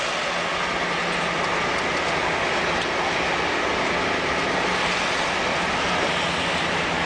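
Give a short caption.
Car driving on a road, heard from inside the cabin: a steady engine hum under tyre and road noise.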